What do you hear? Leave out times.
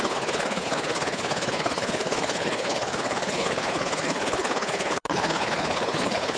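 MV-22 Osprey tiltrotor's proprotors and turboshaft engines running loud as it lifts off in helicopter mode and flies over.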